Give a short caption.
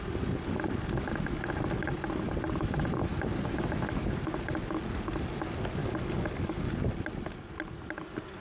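Wind noise on a bicycle-mounted camera's microphone while riding along an asphalt road, with scattered clicks and knocks throughout.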